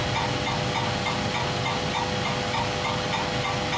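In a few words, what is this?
ticking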